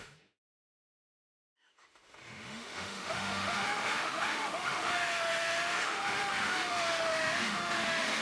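After a short silence, a vehicle engine fades in and runs at steady revs with a high, wavering whine over it, then fades out near the end.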